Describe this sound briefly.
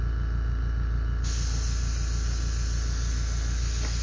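Fortress 1-gallon ultra-quiet oil-free air compressor running steadily as it pumps up its tank: a low hum with a fast, even pulse of the pump and a hiss over it.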